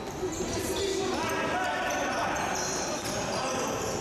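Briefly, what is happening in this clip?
Basketball game play in a large gymnasium: a ball being dribbled on the wooden court, amid players' calls and shouts echoing through the hall.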